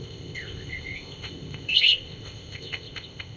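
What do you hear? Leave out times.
Small caged songbird chirping and twittering.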